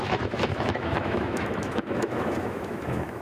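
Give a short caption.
Firework explosion.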